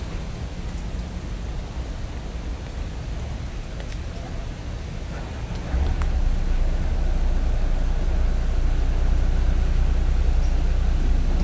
Soundscapes > Urban
20250906 0652 Gergueil mic on Est gutter of Church
Subject : Gergueil's church bells and ambience. Date YMD : 2025 September 06, 06h52 Location : Gergueil 21410 Bourgogne-Franche-Comté Côte-d'Or France. Hardware : DJI Mic 3 magnetically mounted on a side gutter on the east of church. Weather : Not far from raining, maybe even did when I got the mic. Processing : Trimmed and normalised in Audacity. Notes : The "noise" (as in white noise) you hear with the bells isn't saturation, it's some kind of rope mechanism / motor pulling the bells from the inside.
2025, 21410, bell, bells, Bourgogne-Franche-Comte, Chuch, church, Cote-dor, country-side, ding, DJI, DJI-mic3, field-recording, France, Gergueil, light-rain, Mic3, Morning, ring, ringing, September, village